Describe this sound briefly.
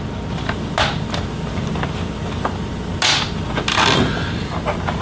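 A handful of sharp plastic clicks and snaps as the bottom case of an Asus TUF FX504 gaming laptop is pried along its seam with a plastic spudger and its retaining clips pop loose.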